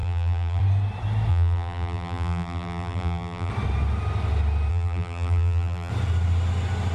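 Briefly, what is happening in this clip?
A DD55 diesel locomotive's engine running hard as it hauls a train of tank wagons: a deep steady drone.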